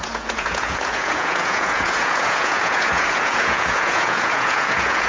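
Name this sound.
applause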